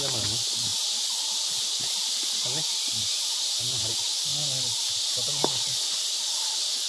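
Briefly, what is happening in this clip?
Steady, high-pitched drone of an insect chorus, unbroken throughout, with a few brief low murmurs of men's voices underneath.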